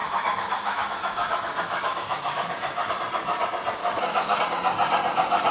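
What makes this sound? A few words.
model train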